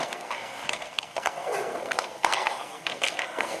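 Inline skate wheels rolling and scraping on an asphalt rink, with repeated sharp clacks of hockey sticks during play.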